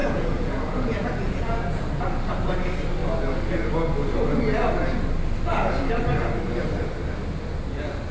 Zhuwei, Tamsui District - Chat
Several elderly people in front of the temple plaza, chat, Binaural recordings, Sony PCM D50 + Soundman OKM II